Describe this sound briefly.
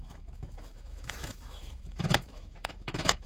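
Steel chisel cutting and scraping at the edge of an oak slice, some strokes pushed by hand and some driven by a hammer.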